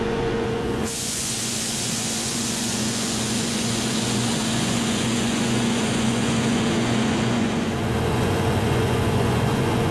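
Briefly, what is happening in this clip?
Sotetsu Moya 700 inspection train in an underground station.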